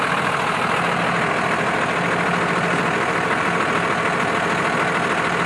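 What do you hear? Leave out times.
School bus engine idling steadily.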